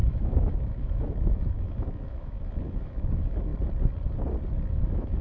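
Wind buffeting the microphone of a bicycle-mounted camera while riding: a steady low rumble with irregular gusts.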